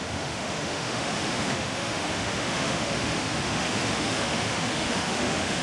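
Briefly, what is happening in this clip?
Waterfall.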